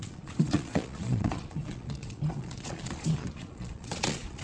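Box cutter slicing through packing tape and cardboard on a shipping box: irregular scrapes, taps and rustles, with one sharper click near the end.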